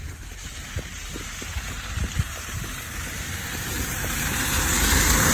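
Footsteps in snow, soft thumps about two a second. Then a vehicle passes, its tyre hiss swelling to loudest near the end.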